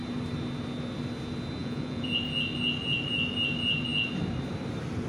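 Bangkok MRT Blue Line door-closing warning: a run of rapid high beeps, about four a second for some two seconds, starting about two seconds in, signalling that the doors are about to close before departure. Underneath, the steady hum of the stopped electric train.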